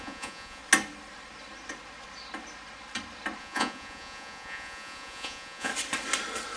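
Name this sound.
hand tools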